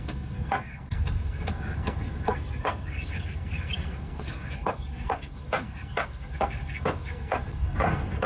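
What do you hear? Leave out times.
A knife chopping water morning glory.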